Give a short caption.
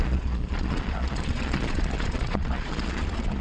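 Mountain bike running fast down a rocky, loose gravel trail: tyres crunching and rattling over stones and the bike clattering, over a steady low rumble.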